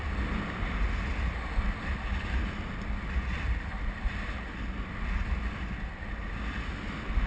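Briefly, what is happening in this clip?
Skis hissing and scraping steadily over packed snow during a downhill run, under a gusting rumble of wind on the microphone, with a few sharp knocks.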